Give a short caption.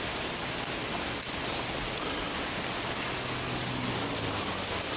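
A steady, high-pitched chorus of insects chirring, with a few short sharp clicks scattered through it.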